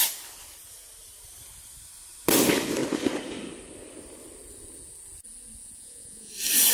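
Consumer 1.3G firework from a Pyro Mafia Mobsters crate launching with a short whoosh, then a sharp bang about three seconds later as it bursts, crackling for about a second. Another launch whoosh comes near the end.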